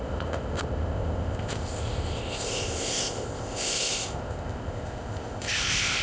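A plastic bottle of cola has its screw cap twisted open, and the carbonation escapes in two short hisses and then a longer, louder hiss near the end. A couple of sharp clicks of crockery come about half a second in.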